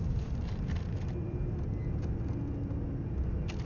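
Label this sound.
noise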